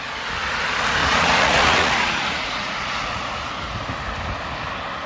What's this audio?
Soundscapes > Urban
Car passing Recording 41
Road, vehicle, Cars